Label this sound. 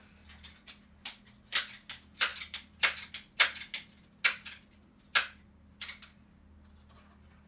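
air pistol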